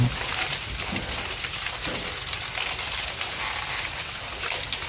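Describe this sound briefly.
Apple leaves rustling and crackling as they are stripped off the branches by hand, with a few soft low thumps.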